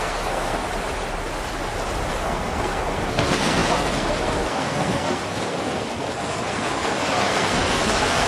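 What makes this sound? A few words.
boat wake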